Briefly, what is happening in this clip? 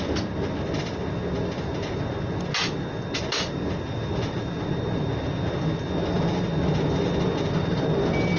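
Cab of an ÖBB Taurus (Siemens ES64U2) electric locomotive running along the line.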